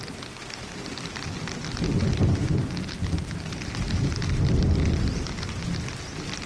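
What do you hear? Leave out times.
Heavy rain pouring, a steady dense patter.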